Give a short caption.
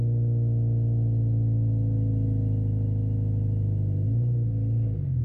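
Subaru WRX STI's turbocharged flat-four running loud through an Invidia aftermarket exhaust with its silencer inserts still fitted, idling between blips of the throttle.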